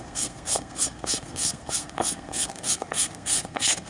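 Aluminium tail cap of a Sunwayman T26C flashlight being unscrewed by hand: a short dry rasp from the threads with each twist, about three or four a second, with a few light clicks among them.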